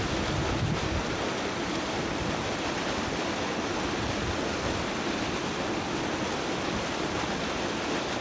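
Wind blowing across the microphone: a steady rushing noise with a few low buffets about half a second in.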